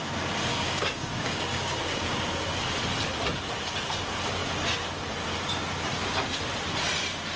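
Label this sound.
hydraulic hammer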